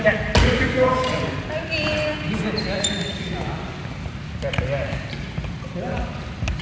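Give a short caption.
Badminton play on a sports-hall court: sharp racket strikes on the shuttlecock at irregular intervals, with shoe squeaks and footfalls on the wooden floor. People talk in the background.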